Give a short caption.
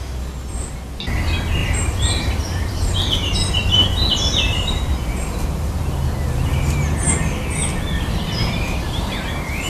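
Several songbirds singing and calling in woodland, many short chirps and whistles overlapping, picked up by a trail camera's microphone over a low steady hum.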